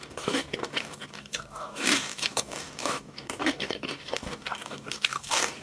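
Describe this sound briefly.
Close-miked ASMR eating: crispy fried food coated in cheese sauce being bitten and chewed with loud, irregular crunches and wet mouth sounds. It goes on without pause.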